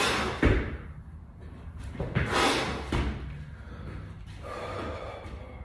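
A person breathing hard during burpees: two loud, forceful exhales, near the start and about two seconds in, with a few dull thuds of hands and feet landing on the floor mat, and a softer breath near the end.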